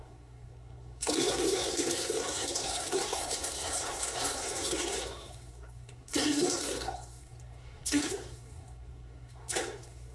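A stream of liquid splashing into toilet water, as someone urinates: one long stream of about four seconds, then three shorter spurts as it trails off.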